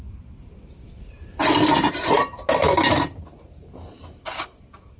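Gas hissing out of a canister camping stove's burner as its valve is opened: two loud bursts of about a second each, a couple of seconds in, then a shorter fainter one near the end.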